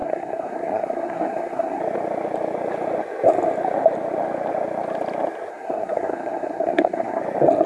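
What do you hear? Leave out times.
Muffled underwater water noise: a steady watery rush, with scattered small clicks and knocks.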